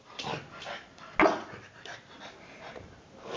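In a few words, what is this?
dog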